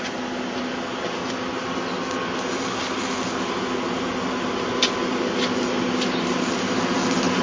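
A motor vehicle's engine humming steadily over a hiss, slowly growing louder.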